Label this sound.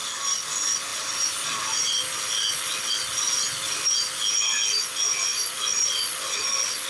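wall chaser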